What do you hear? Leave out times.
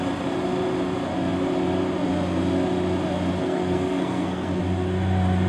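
Engine of a Gehl mini loader running steadily while its trencher attachment chews through soil.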